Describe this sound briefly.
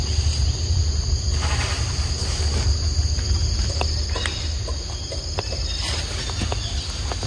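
Steady high-pitched drone of insects, with scattered short clicks and rustles close by and a low rumble underneath.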